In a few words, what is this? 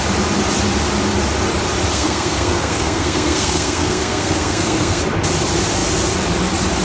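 spray gun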